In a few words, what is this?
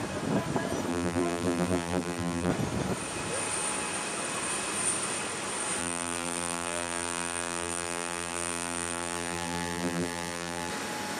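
aircraft engine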